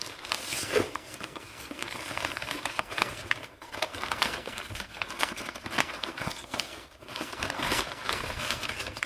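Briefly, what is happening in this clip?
Scattered knocks and clinks of metal traction-bar brackets being handled in a cardboard box.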